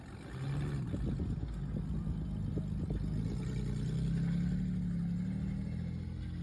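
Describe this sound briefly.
Pickup truck engine revving hard in a burnout.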